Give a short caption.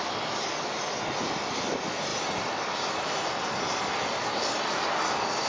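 Fokker 100 jet's two rear-mounted Rolls-Royce Tay turbofans at take-off power as the aircraft accelerates down the runway, lifts off and climbs away.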